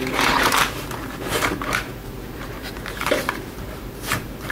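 Vellum and card pages of a handmade scrapbook mini album rustling softly as they are handled and turned, in a few scattered crinkles.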